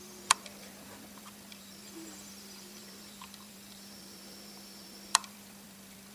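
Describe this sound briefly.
A steady low hum.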